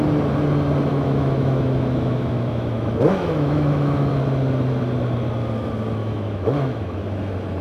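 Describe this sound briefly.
Kawasaki ZZR1100's inline-four engine pulling away and accelerating hard through the gears, each rising run of revs broken by a drop at the shift.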